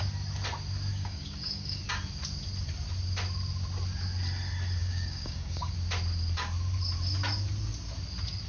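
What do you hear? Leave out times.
Steady high-pitched insect trilling.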